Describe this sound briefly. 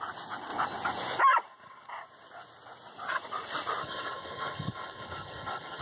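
Dog barking at cows across a fence.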